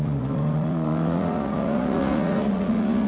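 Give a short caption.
Peugeot 106 Rallye's four-cylinder engine heard from inside the cabin at racing pace. The engine climbs in pitch under hard acceleration and drops sharply several times on gear changes and lifts into corners.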